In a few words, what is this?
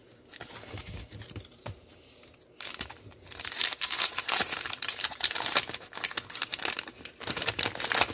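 card pack wrapper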